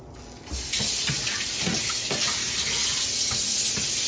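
A steady rushing hiss starts suddenly about a second in, with several light knocks of a slotted spatula against a nonstick frying pan as a pancake is flipped and lifted out.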